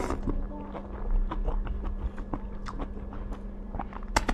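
Two people eating instant noodles: a slurp at the start, then chewing and small clicks of forks on plates, with one sharp click near the end.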